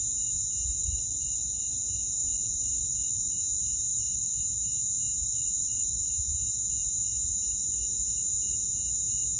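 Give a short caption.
Cicadas buzzing in a steady, unbroken high-pitched chorus.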